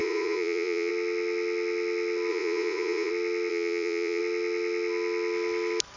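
Test-pattern tone over colour bars: a steady two-note hum like a telephone dial tone, with a higher beep of about a second sounding three times, evenly spaced. It cuts off suddenly near the end.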